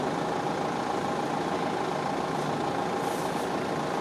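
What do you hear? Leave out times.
A steady mechanical drone with a held hum, unchanging throughout.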